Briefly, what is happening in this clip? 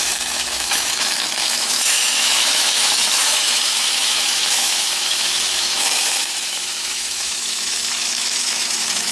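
Smoking-hot oil poured from a small saucepan onto whole fish in foil, sizzling hard as it crisps the skin.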